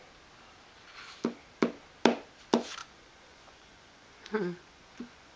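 Four sharp taps of a plastic talking pen's tip on the pages of a picture book, close together, about one and a half to two and a half seconds in.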